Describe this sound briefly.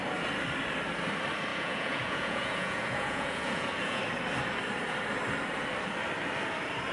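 Steady roar of a hand-held gas torch flame heating a hot blown-glass sculpture, with no break in the noise.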